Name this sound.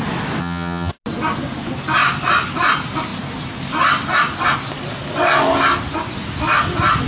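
poultry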